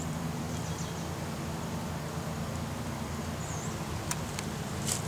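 A steady, low machine hum, with a few faint high chirps and two sharp clicks in the second half.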